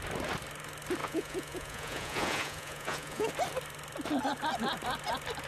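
A man making short wordless vocal sounds, with scuffs and rustles in between, over a steady low hum. The vocal sounds come thickest near the end.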